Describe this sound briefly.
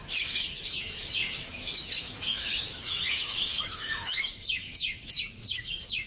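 A mixed flock of caged birds, songbirds and parrots together, calling at once in a large colony aviary: a dense, unbroken chatter of high chirps, squawks and whistles, with an occasional lower call sliding downward.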